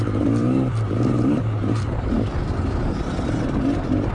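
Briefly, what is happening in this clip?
GasGas MC125 motocross bike's 125 cc two-stroke engine being ridden hard, its pitch rising and falling with the throttle.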